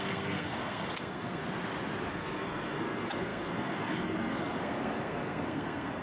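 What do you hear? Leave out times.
Steady vehicle and road-traffic rumble and hiss.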